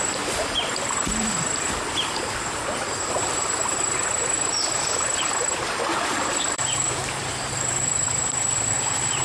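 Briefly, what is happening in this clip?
Stream-side outdoor ambience: running water under a steady, on-and-off high-pitched tone.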